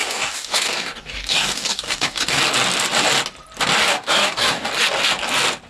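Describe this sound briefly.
Building work.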